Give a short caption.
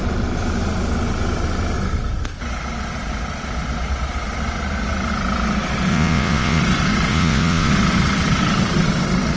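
2012 Audi A4 quattro's petrol engine running steadily, heard close up, with a wavering high whine over a low hum.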